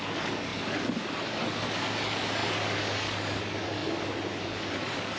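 Rushing, splashing water and wind on the microphone as a Raider Marine 470 LT RIB with a Parsun F60 outboard runs past at speed and its wake breaks. A steady low motor drone sits under the hiss, and the hiss is loudest about halfway through.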